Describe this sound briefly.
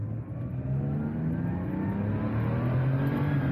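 1977 Porsche 911 Turbo's turbocharged air-cooled flat-six idling just after a cold start, first heard from the cabin.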